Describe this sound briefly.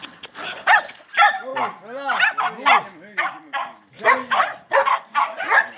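Young white dog on a rope yelping and whining in rapid, high-pitched cries.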